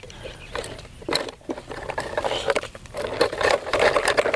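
Toy garbage truck dumping its load: small cardboard boxes and bags of trash clatter and scrape out of the tipped plastic body onto pavement. From about three seconds in there is a steady buzz with rapid rattling clicks.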